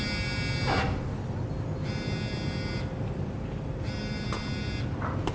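Mobile phone buzzing with an incoming call: three buzzes of about a second each, one every two seconds, with a few faint knocks between them.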